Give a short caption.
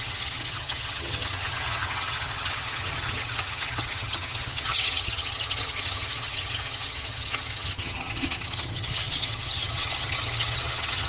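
Fish cutlet patties shallow-frying in oil in a cast-iron skillet.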